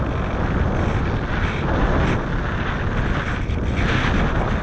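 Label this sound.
wind noise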